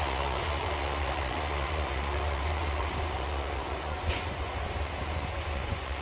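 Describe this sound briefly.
Ibara Railway IRT355 diesel railcar running steadily as it moves off along the platform, with engine hum and wheel noise.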